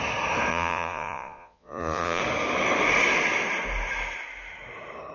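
Two long breathy whooshes of noise: the first fades out just before one and a half seconds in, the second swells, then slowly dies away and is cut off abruptly.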